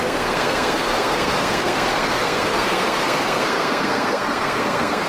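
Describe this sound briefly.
Small rocky mountain stream running over a riffle and a short cascade: a steady rush of water.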